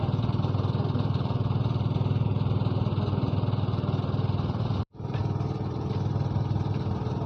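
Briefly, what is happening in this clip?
A small engine running steadily.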